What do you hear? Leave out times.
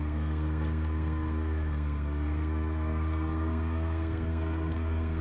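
Outboard motor running steadily, driving an inflatable boat across open water.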